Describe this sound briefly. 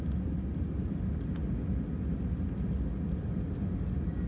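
Steady low rumble of an Airbus A319's engines heard inside the cabin as the airliner taxis along the ground.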